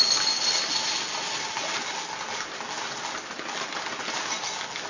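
Dry French Toast Crunch cereal poured from a plastic bag into a ceramic bowl: a steady rattling patter of small crunchy square pieces hitting the bowl and one another.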